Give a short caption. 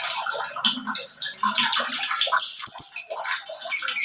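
Male Van Hasselt's sunbird (kolibri ninja) singing a fast, unbroken run of high, thin chirps and twitters.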